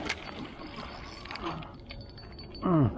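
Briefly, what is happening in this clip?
Water splashing and sloshing around a plastic kayak, in irregular bursts as a paddle works the water and a hooked largemouth bass is brought aboard, with knocks of gear against the hull.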